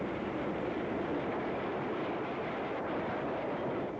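Steady, loud, even noise of a vehicle on the move, falling away sharply at the very end.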